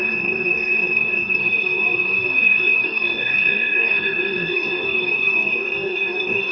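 Freight train's coal hopper cars rounding a sharp curve, their wheel flanges squealing against the rail in a steady high-pitched screech of several held tones over the rolling noise of the wheels.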